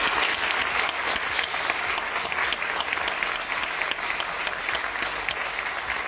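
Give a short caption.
Audience applause.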